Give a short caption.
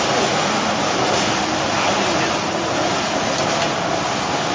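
Twin-shaft industrial shredder crushing a scrap motorcycle: a loud, continuous din of metal and plastic being torn and ground, with frequent sharp cracks.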